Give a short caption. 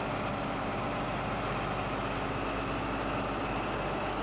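Diesel engine of an HST (InterCity 125) power car running steadily, with held tones over a wide, even noise.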